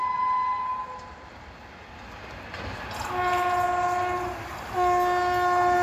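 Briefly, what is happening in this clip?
Horn of the Poorva Express's locomotive as the train approaches at full speed.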